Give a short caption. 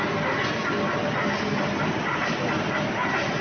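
Nilgiri Mountain Railway passenger coaches rolling past.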